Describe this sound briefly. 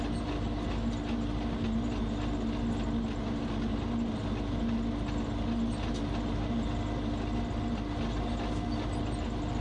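MTZ-80 (Belarus) tractor's four-cylinder diesel engine running under heavy load, heard inside the cab as it pulls two loaded grain trailers.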